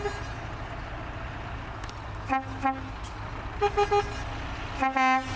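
Truck horn tooting in short groups of two and three quick toots, alternating between a higher and a lower pitch, over the low steady hum of a truck engine.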